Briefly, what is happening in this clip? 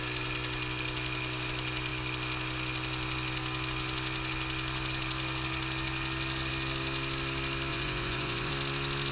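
X19 super pocket bike's engine under hard acceleration.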